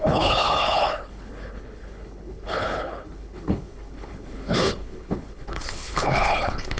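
A man's pained breathing out after eating an extremely hot chili: four heavy, voiced breaths, the first and longest right at the start, with his mouth and throat burning. Near the end, a paper tissue rustles.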